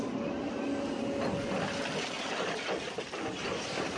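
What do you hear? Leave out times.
Doosan crawler excavator's diesel engine and hydraulics running steadily under a constant low hum while it works a hydraulic scrap magnet.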